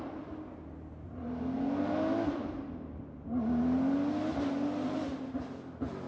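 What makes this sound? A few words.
race car engine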